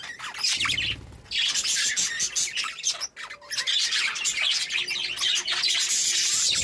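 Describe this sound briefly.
A group of budgerigars chattering and warbling: rapid high chirps in long bursts with short pauses.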